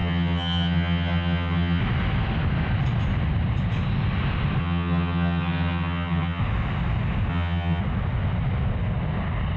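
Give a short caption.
A Boeing 777-300ER's two GE90-115B turbofans at high thrust as the airliner rolls past on the runway: a loud, steady jet roar with a high fan whine over a deep rumble.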